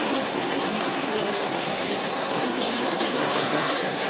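Seafood deep-frying in a large wok of hot oil, a steady bubbling sizzle with fine crackling.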